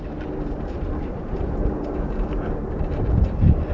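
Wind blowing on the microphone during a chairlift ride, a steady low rush with a faint steady hum beneath it.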